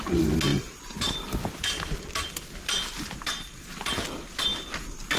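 Steady strokes of a metal digging tool hitting hard earth and stone, about two strikes a second, several with a short metallic ring, as a garrobo burrow is dug open.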